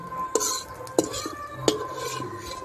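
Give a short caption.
Metal spatula scraping around a blackened wok to scoop out fried scrambled egg, with several sharp clanks at uneven intervals.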